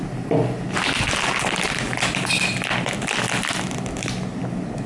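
Thin plastic bag of bagels being handled, crinkling and crackling in irregular bursts that thin out towards the end.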